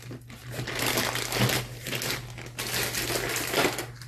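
A plastic zip-top bag crinkling and rustling as it is handled, in a run of irregular crackles.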